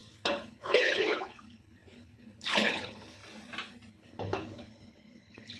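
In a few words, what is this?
pouring water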